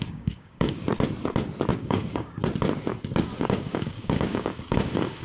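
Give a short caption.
Aerial fireworks display.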